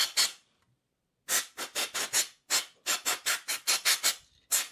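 Can of compressed air (air duster) sprayed in many short hissing blasts, about three or four a second, into the vents of a laser engraver module. There is a pause of about a second near the start.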